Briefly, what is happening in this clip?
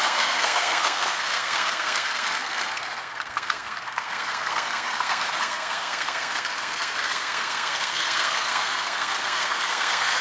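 Marx 897 lithographed tinplate toy train running on its track.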